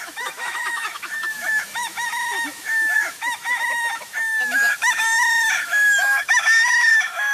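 Feral chickens clucking and cackling in a fast run of short calls that grows louder and more drawn-out in the last few seconds.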